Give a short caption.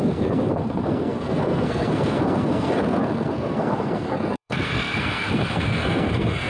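Loud, rough, steady noise from a moving vehicle in traffic: wind buffeting the microphone over engine and road noise.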